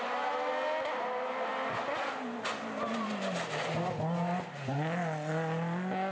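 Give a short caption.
Racing car engines at full throttle, accelerating hard as each car passes one after another. The pitch climbs and drops again and again through a run of gear changes.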